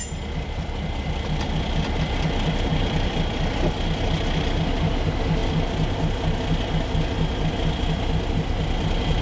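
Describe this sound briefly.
GE 110-ton diesel-electric switcher running with a steady, rhythmic throb as it moves past hauling a baggage car.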